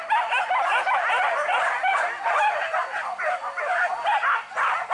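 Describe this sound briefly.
A pack of hunting dogs yelping and barking without a break, many voices overlapping, as they give chase to a wild boar.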